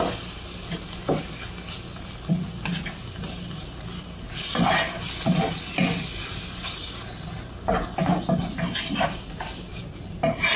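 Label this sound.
stirring pan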